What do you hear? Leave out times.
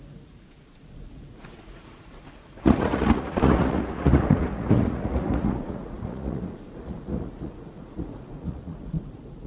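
Thunderstorm: steady rain with two long rolls of thunder.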